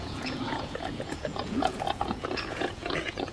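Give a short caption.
Wild boars grunting and rustling as they root through forest undergrowth, with many short crackles and snaps of twigs and vegetation.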